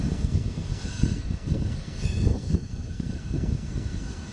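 Loaded CSX coal hopper cars rolling past on the rails: a loud, steady low rumble with uneven clatter of wheels over the track.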